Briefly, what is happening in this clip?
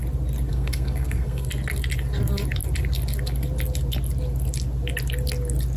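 Feral tabby cat eating wet cat food from a plate: a steady run of irregular, wet chewing clicks.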